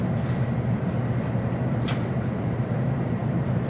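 Steady low machine hum of the cutting room's ventilation and refrigeration equipment, with a single sharp tap about two seconds in.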